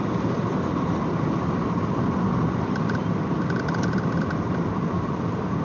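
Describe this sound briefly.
Steady engine and tyre rumble heard from inside a moving car, with a few brief knocks along the way.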